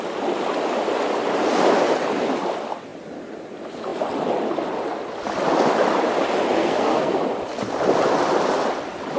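Small waves breaking and washing up a sandy beach, the surf swelling and fading in about three surges.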